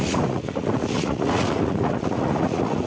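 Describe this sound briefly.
Wind buffeting the microphone over the wash of sea water around a moving boat, a steady rough rushing noise.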